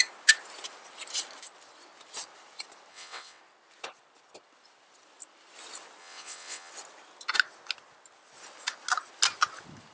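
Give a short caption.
Small camp gear handled by hand: scattered light clicks, taps and rustles at irregular intervals.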